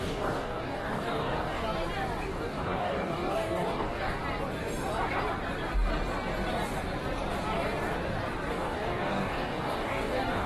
In the second floor of the station, In the restaurant inside and outside the restaurant entrance, Binaural recordings, Zoom H4n+ Soundman OKM II
Zhongzheng District, Taipei City, Taiwan, 31 December 2013